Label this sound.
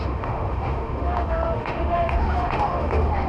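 crowd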